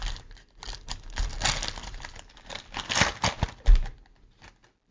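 A trading-card pack's wrapper crinkling and being torn open, in several rustling bursts, followed by a few soft knocks about four seconds in.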